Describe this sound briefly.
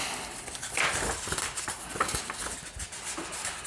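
Paper pages of a hardcover book being turned by hand.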